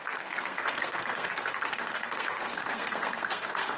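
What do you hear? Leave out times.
Audience applauding, many hands clapping at once.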